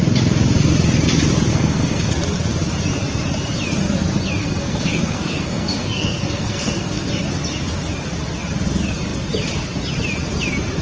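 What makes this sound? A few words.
vehicle engine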